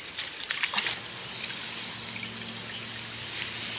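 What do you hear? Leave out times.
Water splashing as a hooked brown trout is played to the bank and lifted out by hand, over the steady trickle of the river.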